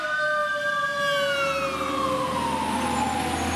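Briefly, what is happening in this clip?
Fire engine sirens wailing and yelping, several rising and falling at once.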